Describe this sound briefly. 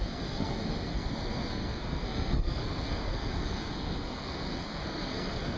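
Surf breaking and washing up a sandy beach, with wind buffeting the microphone in a steady low rumble.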